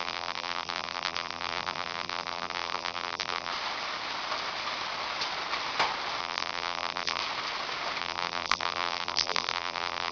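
Heavy thunderstorm rain mixed with hail, falling in a steady, dense hiss. A few sharp clicks of hailstones striking hard surfaces stand out, the loudest about five and a half seconds in and two more near the end.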